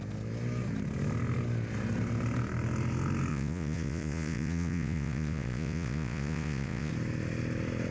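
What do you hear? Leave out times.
Two dirt bike engines revving and running as the bikes race across lake ice. Their pitch rises and falls again and again under the throttle and through the gears, and gets louder in the later part.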